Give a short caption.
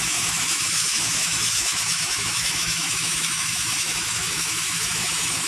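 Chicken adobo sizzling in a frying pan on the stove.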